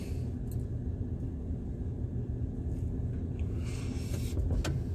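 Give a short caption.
A vehicle's engine idling steadily.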